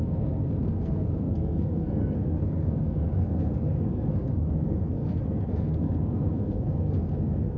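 Steady low roar of an Airbus A320's engines and rushing air, heard from inside the passenger cabin as the jet climbs out after takeoff.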